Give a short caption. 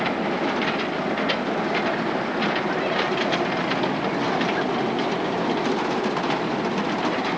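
Kiddie carnival train ride running around its track: a steady rolling noise with many fast, light clicks from the wheels and cars.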